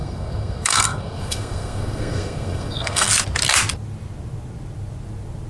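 Manual film SLR camera: a sharp shutter click about half a second in, then a short ratcheting film-advance wind and another sharp click around three and a half seconds in.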